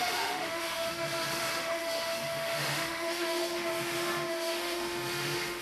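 Milk squirting from a cow's teat into a plastic bucket of frothy milk during hand milking, a steady hissing stream. Under it runs a steady motor-like hum with two held tones.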